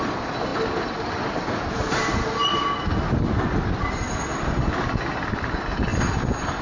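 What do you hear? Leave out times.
An R68 subway train passing close and pulling away, its wheels rumbling and clattering over the rails with short, high squeals.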